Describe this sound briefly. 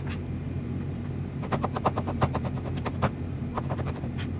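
A knife chopping on a cutting board.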